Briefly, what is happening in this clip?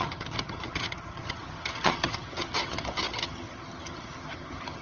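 Plastic and sheet-metal casing panels of a window air conditioner being handled and fitted back onto the unit: scattered clicks, knocks and scrapes.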